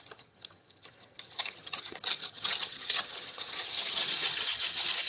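Plastic shrink-wrap being torn and peeled off a DVD case by hand. A few scattered crackles come first, then steady crinkling from about one and a half seconds in.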